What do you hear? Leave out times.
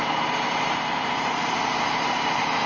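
International DT466 7.6 L inline-six turbo diesel in a 1998 International 4900 truck, idling steadily.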